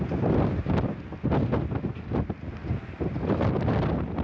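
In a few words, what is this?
wind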